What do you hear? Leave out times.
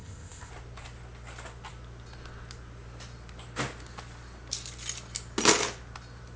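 Foil trading-card packs being handled and set down in a stack on a table mat.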